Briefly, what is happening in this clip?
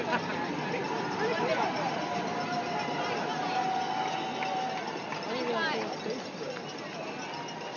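Roadside crowd of spectators cheering and chattering, with a few long held calls, over the footsteps of a pack of marathon runners on the pavement.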